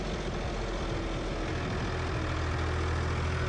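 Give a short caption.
Ford 3600 tractor's three-cylinder engine running steadily while driving on the road, a loud low drone.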